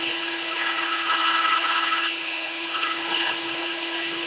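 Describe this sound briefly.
Handheld high-speed rotary tool with a small pointed bit grinding a spot into the steel hex head of an oil-supply banjo bolt, the first step in drilling it for safety wire. It makes a steady high-pitched whine.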